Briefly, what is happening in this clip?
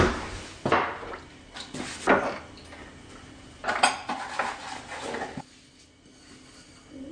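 Ceramic bowls and plates clinking and clattering as they are set down and stacked on a counter, in several separate bouts.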